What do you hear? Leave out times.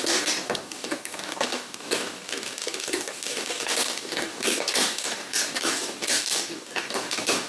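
Cardboard box packaging and plastic being handled as a drone's remote controller is pulled out of its box insert. It makes an irregular run of small clicks, scrapes and rustles.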